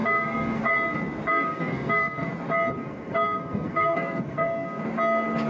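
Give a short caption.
Panama Canal electric towing locomotive (mule) running along its rail track beside the lock.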